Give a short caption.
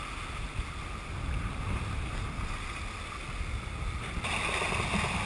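Seawater rushing and splashing along the hull of a sailing yacht under way in a building breeze.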